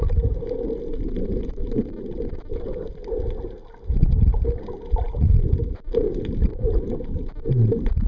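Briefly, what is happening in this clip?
Muffled underwater noise picked up by a submerged camera: a low, steady rushing and gurgling of moving water, with little above a low rumble.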